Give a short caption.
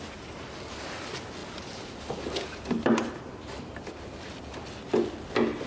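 A plastic coolant expansion tank is handled and pushed into its mount in a car's engine bay: irregular hard-plastic knocks, clunks and rubbing.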